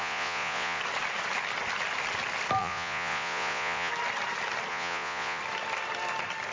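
Audience applauding steadily, with one brief sharp sound about two and a half seconds in.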